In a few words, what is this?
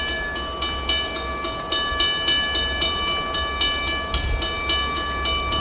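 diesel locomotive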